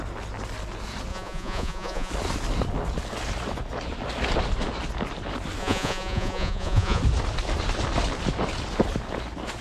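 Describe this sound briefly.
A ridden horse moving over dirt and through scrub: irregular hoof knocks and brush scraping, with a steady low rumble of wind and movement on the horse-mounted microphone.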